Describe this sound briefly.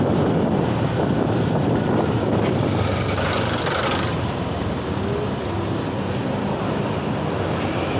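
Ride-along sound from a Honda motor scooter moving in slow, heavy city traffic: the scooter's small engine and road rumble, with cars and buses close alongside.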